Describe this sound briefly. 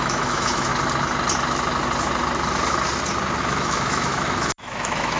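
Scania 124C 420 truck's straight-six diesel running steadily while its loader crane works, the sound dropping out abruptly several times.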